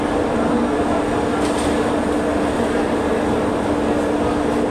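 Passenger train coaches rolling past along a platform as the train departs: a steady rumble of the running gear with a constant hum.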